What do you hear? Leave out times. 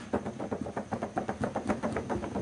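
Rapid, irregular clicks and crackles of plastic toy packaging and pieces being handled during an unboxing.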